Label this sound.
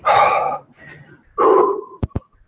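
breathing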